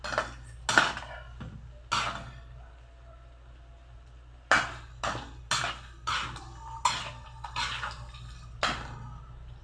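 A metal ladle knocking and scraping against a wok while stirring a stew, in two runs of sharp clanks with a pause of a couple of seconds between them. A low steady hum runs underneath.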